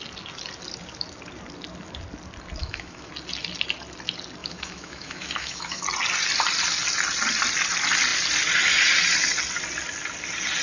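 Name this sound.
frying food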